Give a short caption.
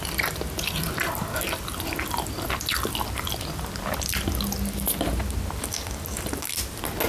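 A person eating close to a clip-on microphone: biting and chewing saucy chicken rica-rica, with wet mouth sounds and many irregular sharp clicks and crunches.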